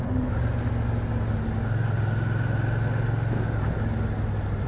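Motorcycle engine running at a steady, even pitch while riding at constant speed.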